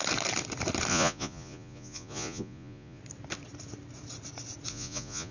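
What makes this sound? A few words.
foil wrapper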